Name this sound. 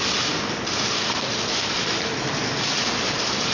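camera shutter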